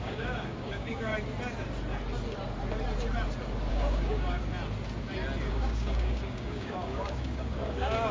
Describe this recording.
I recorded this standing sbout half way along Strutton Ground.